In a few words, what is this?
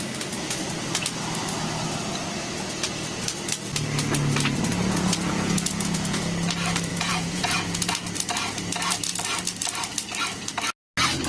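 metal file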